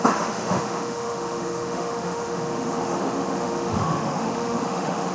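Haas VF4 CNC vertical mill cutting 304 stainless steel under flood coolant: a steady tone from the spindle and cut over the hiss of the coolant spray. Two sharp knocks come about half a second apart near the start.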